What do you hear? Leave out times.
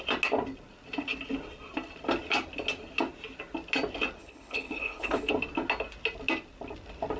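Metal clicks and clinks of a T-handle hex key turning the screw of an automatic fastening set inside an aluminium extrusion profile: quick runs of small ringing taps as the key works the fastener.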